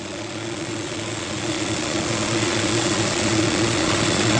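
Motor of a tube-coping machine running, driving a large hole saw used to cope aluminium trike seat-frame tubes. It is a steady hum with a wide hiss that grows steadily louder.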